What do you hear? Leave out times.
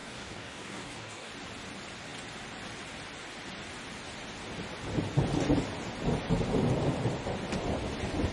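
Steady rain throughout.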